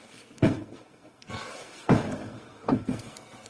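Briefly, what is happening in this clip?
Irregular knocks, clicks and light scraping from hands working the nut off an RV shower drain fitting under the shower base.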